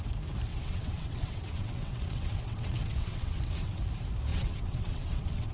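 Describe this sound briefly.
Steady low road and tyre rumble inside a moving car, with rain hitting the windshield and body.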